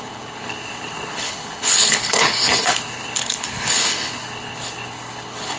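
Pen writing on paper: faint scratching strokes, with a sharp click about two and a half seconds in and a few lighter clicks after it.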